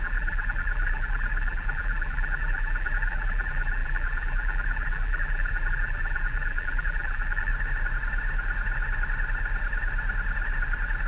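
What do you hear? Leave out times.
Motorcycle engine idling steadily at a standstill, heard up close through the bike-mounted camera as an even low pulsing rumble with a strong steady mid-pitched drone over it.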